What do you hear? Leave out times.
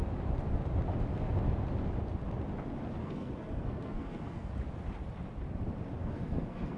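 Wind buffeting the microphone aboard a catamaran under way at sea.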